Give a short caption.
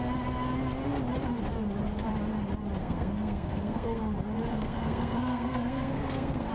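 Renault Clio R3 Maxi rally car's 2.0-litre four-cylinder engine heard from inside the cabin at full stage pace, revs rising and falling continuously.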